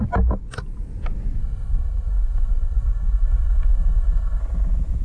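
Muffled underwater sound from an action camera held under the lake surface: a couple of sharp splashes as a crappie is let go in the first second, then a steady low throbbing rumble of water on the submerged microphone, with a faint hum.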